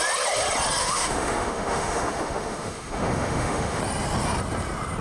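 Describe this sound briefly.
Electric 1/8-scale RC truggy (Team Associated RC8T-e) driving on sand and dirt, its brushless motor whining up and down in pitch through several bursts of acceleration, with the tyres churning the sand.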